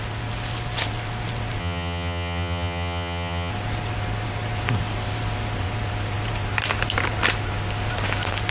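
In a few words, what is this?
ambience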